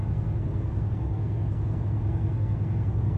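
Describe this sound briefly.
Heavy truck's diesel engine droning steadily inside the cab while driving, over an even road noise.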